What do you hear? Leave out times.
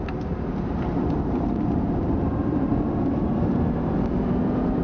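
Supercharged Lexus IS350 3.5-litre V6 driven hard on track, heard from inside the cabin. The revs climb and fall as the car accelerates, shifts and slows for corners.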